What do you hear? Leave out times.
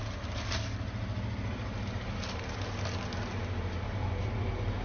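Steady low rumble of street background noise.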